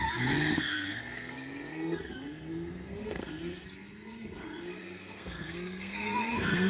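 BMW engines revving hard while drifting, the pitch climbing and dropping again and again as the throttle is worked, with tyres squealing on the asphalt, loudest at the start and again near the end.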